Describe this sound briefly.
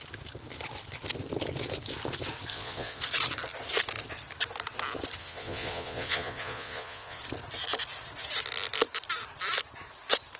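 German Shepherd chewing and tearing at a paper-covered toy: irregular crinkling and crackling of paper, with many sharp crackles and brief lulls.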